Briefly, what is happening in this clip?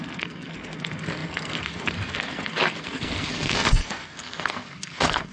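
Crackling, rustling noise of a bicycle rolling on a dirt road, growing louder.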